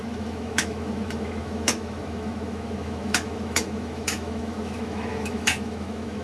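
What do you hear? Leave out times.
Carrot-and-milk mixture for gajar halwa cooking down in an iron kadhai on a high flame.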